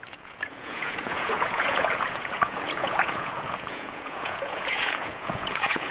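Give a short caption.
Stream water splashing and dripping around a dip net, with wet leaves and weeds crackling in the mesh as gloved hands sort through the catch. The sound comes in irregular bursts of rustling and splashing.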